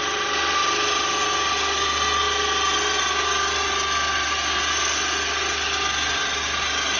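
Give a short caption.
Small electric winch motor lifting a snowblade frame by cable, running with a steady whine.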